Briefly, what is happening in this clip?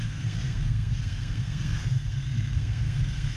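Car pulling away from a standstill.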